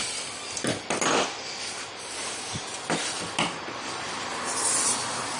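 Handling knocks and clicks from a plastic tap fitting and tools against a hollow plastic storage tub: a few sharp knocks with a short clatter about a second in, then single lighter clicks and a brief scraping rustle near the end.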